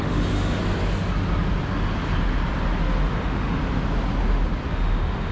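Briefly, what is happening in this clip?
Road traffic on a busy city street, cars and buses passing continuously.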